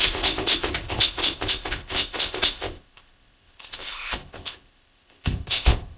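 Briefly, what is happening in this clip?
1940 Royal Signet manual typewriter being typed on.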